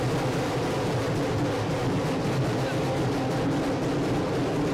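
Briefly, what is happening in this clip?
Loud, steady hubbub of a dense crowd, many voices blended together without a break.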